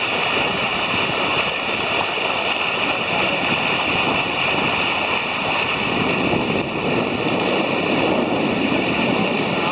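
Steady rush of water streaming along the hull of a sailing yacht under way, with wind on the microphone.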